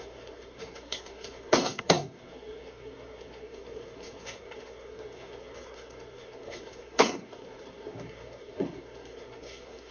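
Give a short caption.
A handful of sharp metallic clicks and taps, some in pairs, from steel dividers and hand tools handled on a woodworking bench while a part is marked out, over a steady faint hum.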